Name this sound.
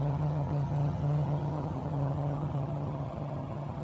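vehicle engine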